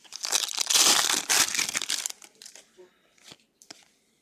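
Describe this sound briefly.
Hands handling trading cards: a few faint light clicks and taps.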